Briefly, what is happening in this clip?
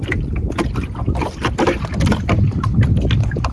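Water lapping and slapping against the hull of a small skiff under sail, in quick irregular splashes.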